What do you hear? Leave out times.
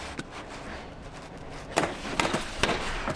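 Hammer tacker driving staples through building paper into OSB sheathing.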